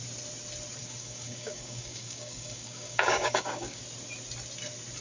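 Ground beef sizzling steadily in a frying pan. Two short, louder bursts of scraping come about halfway through and again near the end, as diced onion is scraped off a plastic cutting board into the pan.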